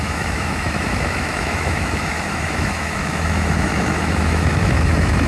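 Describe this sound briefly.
Aeroprakt A22 ultralight's engine running with its new 70-inch three-blade propeller turning, close by and steady.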